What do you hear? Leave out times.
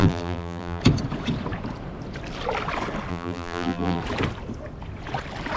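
Water splashing and lapping around a kayak, with a few short knocks against the hull and wind on the microphone.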